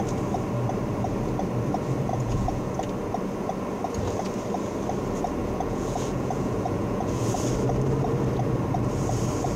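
Car turn-signal indicator ticking evenly, about three ticks a second, during a right turn. Underneath is the low drone of engine and road noise heard inside the cabin.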